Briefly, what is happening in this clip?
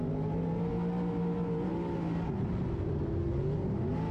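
Dirt late model race car's V8 engine heard from inside the car at racing speed.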